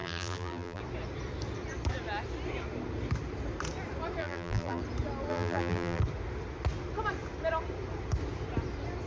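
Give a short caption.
A volleyball being struck by hands in a beach volleyball rally.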